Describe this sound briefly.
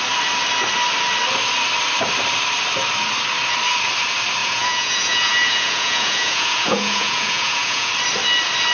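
Large sawmill band saw running and cutting logs into planks: a steady whine with a hissing blade noise, and a few wooden knocks as timber is handled.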